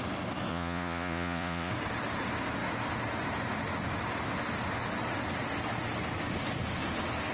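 Kobelco SK380XD LC crawler excavator's diesel engine running steadily as the machine tracks down off a lowboy trailer.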